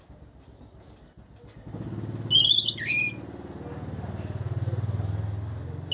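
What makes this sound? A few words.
songbird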